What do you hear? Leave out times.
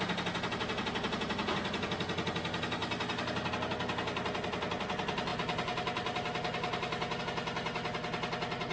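A motor-driven shop machine running steadily with a fast, even rattle.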